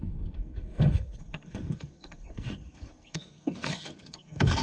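Knocks and clatters of someone moving about and handling gear on a boat's deck right by the microphone, with a loud thump about a second in and a noisier clatter near the end, over a faint steady high whine.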